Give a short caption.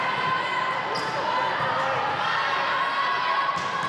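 Volleyball being played in a large indoor sports hall: the ball being served, passed and hit, with players calling out and cheering and a steady din of many voices around the hall.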